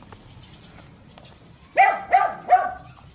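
A dog barking: three barks in quick succession about one and a half seconds in, then one more near the end.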